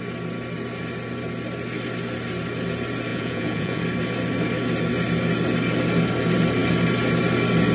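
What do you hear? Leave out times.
Bandsaw running with its blade turning freely, not yet cutting, a steady motor hum that grows slowly louder.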